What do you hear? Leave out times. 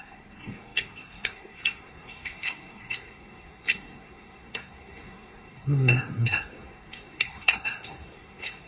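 Close-up chewing and mouth noises, many small sharp clicks, of a person eating rice and soy-sauce-fried bacon.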